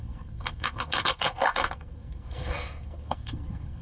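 Plastic snack wrapper being torn open and crinkled by hand: a quick run of sharp crackles about half a second in, then a softer rustle.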